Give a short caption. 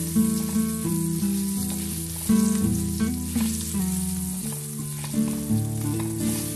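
Garlic cloves sizzling in hot oil in a nonstick pan, stirred with a spatula that scrapes and taps now and then.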